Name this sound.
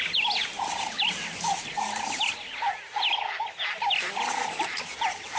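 animal calls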